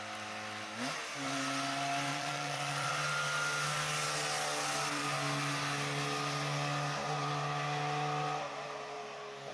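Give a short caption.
Trabant P60 rally car's two-cylinder two-stroke engine running hard at high revs on several passes.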